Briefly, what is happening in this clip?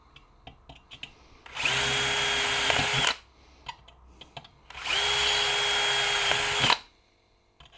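DeWalt cordless drill with a 1.5 mm high-speed metal bit, opening up small holes in a thin metal bin.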